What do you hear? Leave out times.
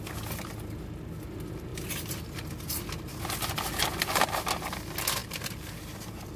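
Steady low hum of a car cabin, with scattered crackles, clicks and rustles from a crusty bread-roll sandwich being handled and chewed.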